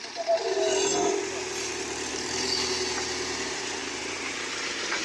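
A vehicle engine idling with a steady low hum, which sets in about half a second in after a short knock.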